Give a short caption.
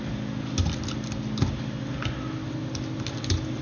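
Scattered clicks of a computer keyboard and mouse over a steady low hum.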